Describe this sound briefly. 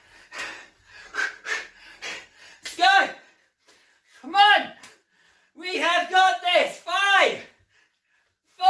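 A man breathing hard while shadowboxing: quick, sharp exhalations in a fast run.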